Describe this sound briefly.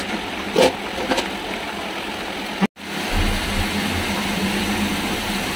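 Ginger, garlic and chilli paste frying in oil in a steel kadai, with a steady sizzle. A wooden spatula stirs and scrapes it, knocking against the pan at irregular moments.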